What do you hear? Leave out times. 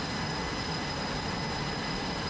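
Jet engines running on an aircraft carrier flight deck: a steady, loud rushing roar with a high turbine whine on top.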